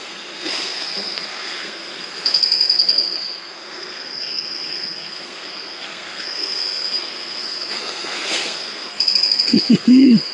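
Insects trilling high-pitched, one rapid pulsing call after another, with a louder trill about two seconds in and another near the end.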